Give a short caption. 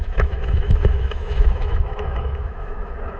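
Mountain bike rolling over a dirt-and-gravel singletrack. There is a steady low rumble, and many sharp clicks and knocks come as the bike and camera rattle over bumps.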